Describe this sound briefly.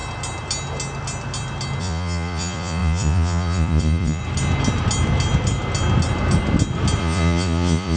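A freight train of tank cars rolls past hauled by CSX GE AC44CW diesel locomotives, its wheels clattering on the rails.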